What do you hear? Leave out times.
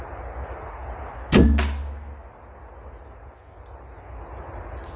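Hoyt compound bow being shot.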